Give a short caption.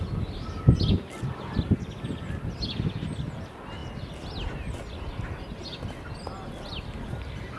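Small songbirds chirping, short scattered calls over a quiet outdoor background.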